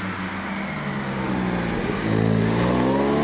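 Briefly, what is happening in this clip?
Porsche 992 Turbo S twin-turbo flat-six with an Akrapovic titanium exhaust, accelerating hard several times. Each run climbs in pitch and drops back at quick upshifts.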